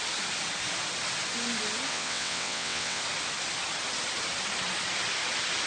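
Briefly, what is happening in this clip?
Steady rushing of water in a cave stream, an even hiss that holds level without a break.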